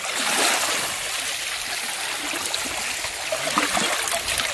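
Water lapping and trickling in a steady wash of noise.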